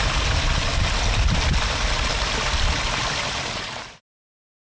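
Water spilling over a small drop in a rice-field irrigation channel, a steady rushing splash with a few low thumps beneath it. It fades out and cuts to silence about four seconds in.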